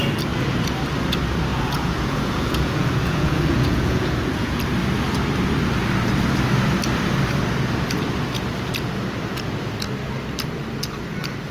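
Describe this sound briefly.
A cat crunching dry kibble: sharp, irregular clicks of chewing over a steady low rumble.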